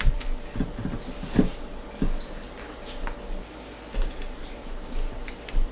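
Fish cake and crab stick skewers being dipped and moved around in beaten egg on a ceramic plate: scattered light clicks and taps of the skewers and food against the plate.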